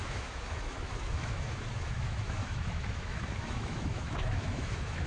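Wind buffeting the microphone over the steady wash of water along the hull and wake of a small sailboat under sail. A single short tick about three and a half seconds in.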